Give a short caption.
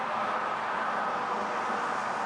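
Federal Signal Model 2 outdoor warning siren sounding its steady test wail.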